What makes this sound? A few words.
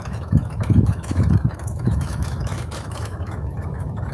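thunderstorm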